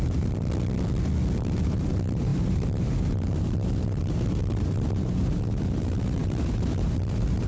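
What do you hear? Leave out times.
Ferry's engines running steadily under way, a loud low drone, mixed with wind rushing over the phone's microphone on the open deck.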